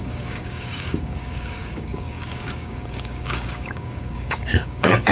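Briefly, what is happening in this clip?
Handling noise while pills are taken with water.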